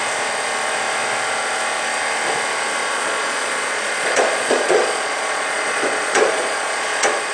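BOLA Junior bowling machine running, its motor-driven throwing wheels spinning with a steady whine. Several short knocks come about halfway through and again later, as balls are dropped into the wire hopper.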